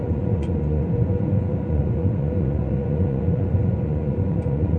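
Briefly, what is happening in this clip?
Steady cabin noise inside a jet airliner on approach: the low rush of airflow and engines with a constant hum.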